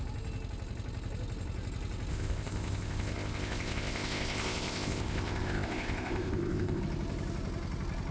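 Farm tractor's diesel engine running steadily under load while it pulls a tine cultivator through dry soil, a loud, even rumble.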